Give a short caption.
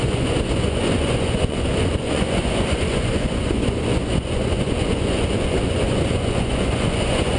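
Sport bike engine accelerating.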